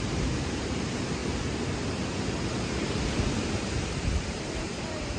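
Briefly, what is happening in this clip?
Steady rushing of sea surf on a beach.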